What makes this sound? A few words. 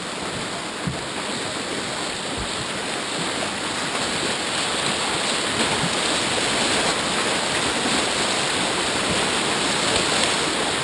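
river rapids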